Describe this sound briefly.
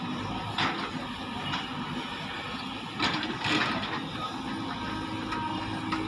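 Diesel engines of two JCB 3DX backhoe loaders running steadily under load as their backhoe arms dig and swing, with several sudden knocks from the buckets and soil.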